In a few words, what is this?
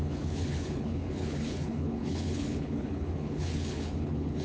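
straw blowing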